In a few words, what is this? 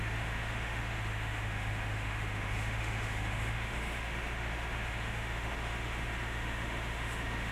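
diesel engine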